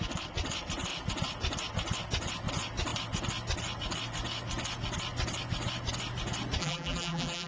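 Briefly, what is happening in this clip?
Fairbanks Morse flywheel engine fuelled by wellhead gas, running steadily as it drives an oil well pump. Its beat comes through as a quick, even clatter of knocks.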